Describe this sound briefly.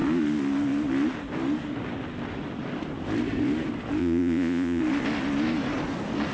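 Enduro dirt bike's engine running hard from the onboard camera.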